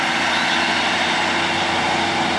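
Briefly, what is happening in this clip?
Class 150 Sprinter diesel multiple unit's underfloor diesel engines running as the train moves off.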